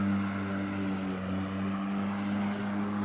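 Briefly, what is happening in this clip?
Worx Nitro 40V 20-inch cordless push lawn mower running as it is pushed across the grass: the brushless electric motor and spinning blade give a steady hum over a rushing whoosh.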